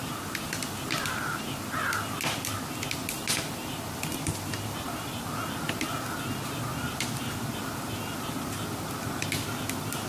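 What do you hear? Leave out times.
Wood fire crackling in a sap-boiling stove.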